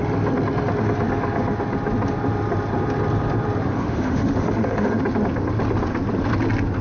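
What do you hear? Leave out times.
Military patrol vehicle driving at low speed, heard from the open gunner's turret.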